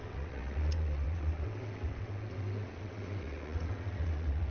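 Low, uneven rumble that swells and drops every second or so, over a steady background hum.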